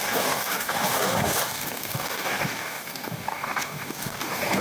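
Shallow river current running past the bank: a steady rush of water with small lapping ticks.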